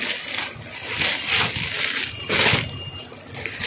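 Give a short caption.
Clear plastic packets of unstitched churidar suit pieces crinkling and rustling as they are picked up and shifted.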